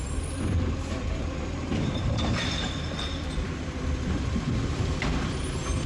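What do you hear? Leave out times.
Iveco Acco side-loader garbage truck's diesel engine revving up and dropping back several times as it pulls away, with a few sharp air-brake hisses.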